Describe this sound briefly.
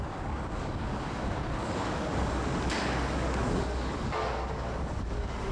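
Steady, loud rumbling outdoor noise with no distinct event standing out.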